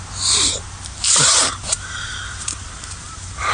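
Clothing rustling and swishing as a jacket is pulled off and a sleeve pushed up, in a few short bursts, the loudest about a second in.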